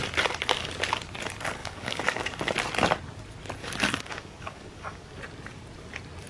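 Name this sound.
plastic packaging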